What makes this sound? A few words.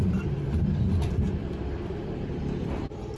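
screwdriver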